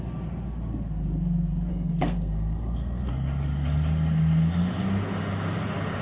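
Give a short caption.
Large wheel loader's diesel engine running under load as it carries a heavy marble block on its forks.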